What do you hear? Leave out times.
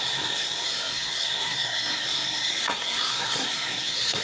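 Steady high-pitched drone of insects.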